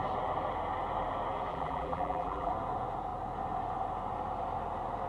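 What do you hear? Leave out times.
Garden-railway model diesel locomotive running along the track pulling freight wagons, a steady, even mechanical running sound.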